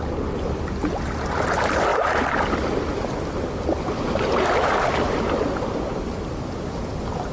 on the calm side of the peninsula
the city, the country & me: october 3, 2010